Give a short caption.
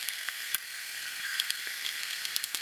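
Light clicks, taps and scrapes of a silicone spatula and a knife against a ceramic plate and a glass bowl as frosting is spread, over a steady hiss.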